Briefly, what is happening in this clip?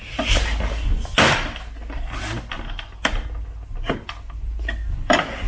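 Plastic trim-removal tool prying the chrome lower grille trim off a BMW Mini's front bumper: plastic scraping and rubbing with a series of irregular sharp clicks as the retaining tabs give.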